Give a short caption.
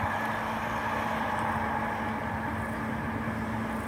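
Passenger train on an electrified line running away into a tunnel, its rumble and hiss fading slowly over a steady low hum.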